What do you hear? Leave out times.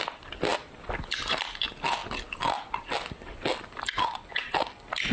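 Close-miked crunching of frozen ice coated in passion-fruit pulp and seeds, bitten and chewed.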